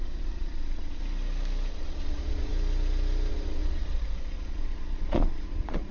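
A steady low mechanical hum with a faint droning tone that swells in the middle, then a single clunk about five seconds in as the Ford Escape's rear door is unlatched and swung open.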